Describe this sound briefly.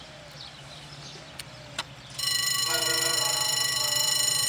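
The horn of an EMD class 060DS diesel locomotive sounds one long, steady blast.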